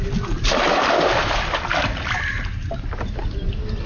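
A hand-thrown cast net lands on the water with one loud splash about a second in as its weighted edge hits the surface, followed by a short fading hiss of water as it settles and sinks.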